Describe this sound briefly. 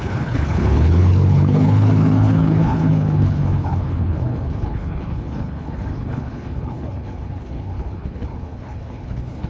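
A car driving past.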